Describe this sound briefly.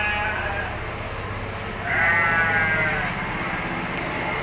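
Sheep bleating.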